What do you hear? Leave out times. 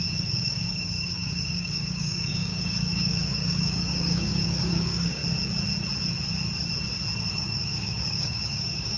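Steady background drone: a constant high-pitched whine in several tones over a low rumble, unchanging throughout.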